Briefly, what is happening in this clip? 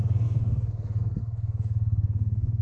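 Motorcycle engine, a Honda FTR's single cylinder, running steadily with an even rapid pulse while riding slowly on snow.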